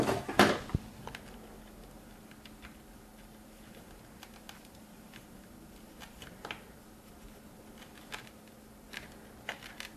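Scattered light clicks and small scrapes of metal bonsai pliers and tie-down wire being worked at a small pot of gritty substrate. A louder clatter comes in the first second.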